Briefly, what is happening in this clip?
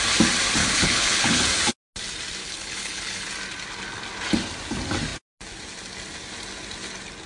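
Risotto rice sizzling in a hot pan as chicken broth is added a little at a time.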